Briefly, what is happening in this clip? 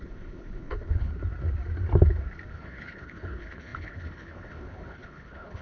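Wind rumbling on a kart-mounted camera's microphone.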